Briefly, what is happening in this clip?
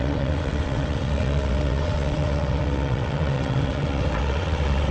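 CASE CX130D crawler excavator's diesel engine running steadily as the machine digs and slews, a continuous low drone with a faint steady whine above it.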